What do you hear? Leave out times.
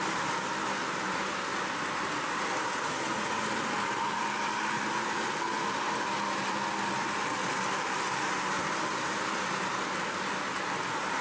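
Lionel 736 O-gauge steam locomotive running a train of about ten cars around three-rail track: a steady rolling and motor noise with no clear beat.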